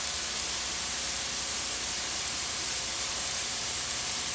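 Steady hiss with a faint low hum: the background noise of an old 1950s television recording's soundtrack, with no programme sound on it.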